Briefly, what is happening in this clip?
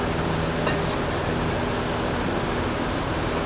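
Potato wedges simmering and sizzling in a tomato-onion masala in a steel karahi.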